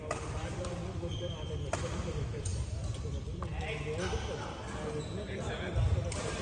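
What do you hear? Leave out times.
Badminton rackets striking a shuttlecock again and again through rallies, sharp cracks at irregular intervals in a large hall.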